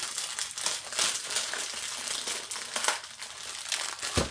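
Plastic packets of diamond painting drills crinkling as they are handled and opened, with a soft thump near the end.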